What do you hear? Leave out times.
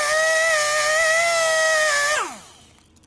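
High-speed die grinder whining as it cuts into an aluminium Harley Twin Cam cylinder head during port work, its pitch wobbling as it cuts.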